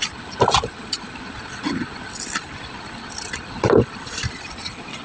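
Hands handling a cardboard piece while wrapping velvet fabric around it: faint scattered taps and knocks, the loudest a little over three and a half seconds in and another about half a second in.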